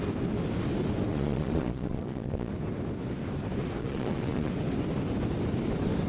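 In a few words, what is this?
wind and surf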